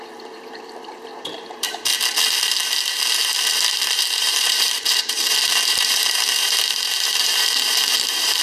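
Joemars TR100 EDM tap burner's electrode arcing into a broken tap under a constant flow of flushing water: a loud, steady hissing crackle of sparks and splashing that starts about one and a half seconds in and cuts off abruptly near the end. Before it, only the quieter running of the flushing water.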